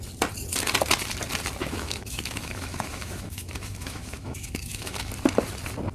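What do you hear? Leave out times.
Blocks of dyed chalk crushed and crumbled in the hands: a dense, irregular run of crisp crunches and crackles as the chalk breaks apart into powder.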